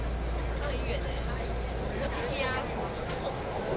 Taipei, Taiwan - in the MRT train
Datong District, Taipei City, Taiwan, 27 October, 16:48